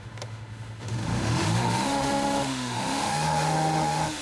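Yamaha Exciter 135's single-cylinder four-stroke engine idling, then revved up about a second in and held high twice, with a brief dip between and a drop near the end. The revving tests whether the charging system keeps the lights steady. A single click sounds just before the revving.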